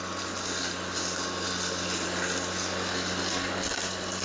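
Atlas 80V brushless cordless self-propelled lawn mower running under load through thick grass: a steady electric hum with a thin whine above it and the rustle of grass being cut, with scattered ticks and a brief thump about four seconds in.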